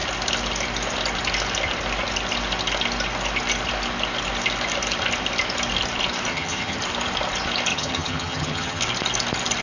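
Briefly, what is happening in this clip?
Steady trickling and dripping of water in an aquarium.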